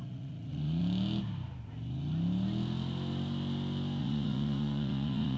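Chevy pickup truck's engine revving hard while driving through mud: the revs climb about a second in, drop briefly, climb again, then hold steady at high revs.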